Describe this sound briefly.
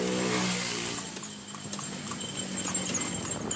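Horse's hooves clip-clopping on an asphalt road as a horse-drawn cart rolls along, with passing road traffic behind.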